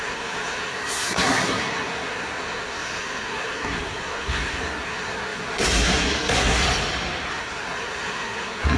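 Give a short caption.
Loaded barbell with bumper plates dropped and set down on a gym floor: a series of heavy thuds.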